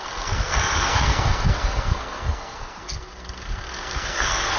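Isuzu 4JJ1 3.0-litre turbo-diesel revved twice from idle. Each rev brings a high turbo whistle that slides slowly down as the revs fall, with a sharp click between the two revs.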